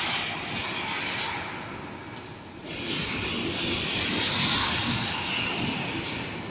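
Steady hissing noise of an automatic gantry welding machine at work on a fuel tank. It comes in sections that start and stop abruptly, louder from about two and a half seconds in.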